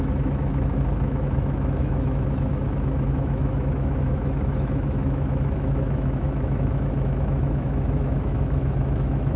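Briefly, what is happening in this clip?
An engine running steadily at idle, a constant low drone with a hum that does not change.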